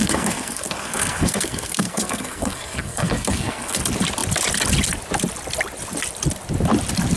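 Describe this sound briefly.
Wind buffeting the microphone and water lapping against a small boat's hull, with irregular sharp knocks and taps scattered throughout.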